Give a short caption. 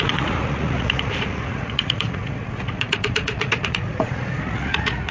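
Hand carving chisel cutting into a wooden panel: rapid sharp clicks in short bursts, over a steady hum of road traffic in the background.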